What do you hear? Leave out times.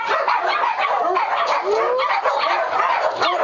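Many kennelled shelter dogs barking and yipping at once, a dense, unbroken chorus of overlapping calls.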